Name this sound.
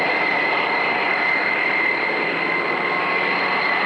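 turboprop engine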